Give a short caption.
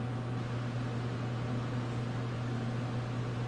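Steady mechanical hum from running laboratory equipment: a strong low drone with fainter steady tones above it, unchanging throughout.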